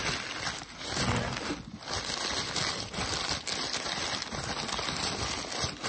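Crumpled tissue paper crinkling and rustling continuously as hands unwrap it.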